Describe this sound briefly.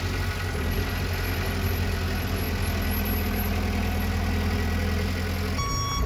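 Heavy diesel machinery engine running steadily.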